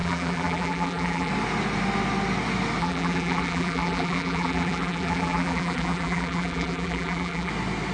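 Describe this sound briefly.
Diesel engines of truck-mounted knuckle-boom log loaders running steadily as their cranes hold and shift a large log, a constant low hum with no change in speed.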